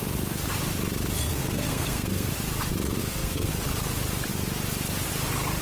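Domestic cat purring faintly and close up: a low, fluttering rumble that swells a few times.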